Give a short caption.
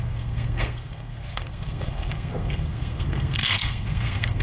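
Hook-and-loop straps on a Breg LPR knee brace being peeled open by hand.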